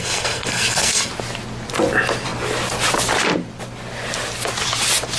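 Pages of a large book being leafed through, paper rustling in several short sweeps over a steady low hum.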